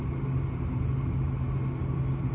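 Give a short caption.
Steady low rumble inside an airliner's cabin as it taxis after landing: engine noise and the wheels rolling on the tarmac.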